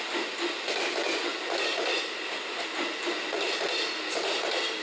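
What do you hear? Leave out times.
JR West 221 series electric train passing at low speed.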